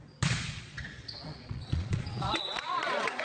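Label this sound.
volleyball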